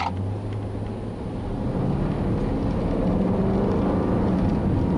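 2012 Dodge Durango R/T's 5.7-litre Hemi V8 accelerating hard, heard from inside the cabin. The engine note grows louder over the first two or three seconds and climbs in pitch, then holds strong.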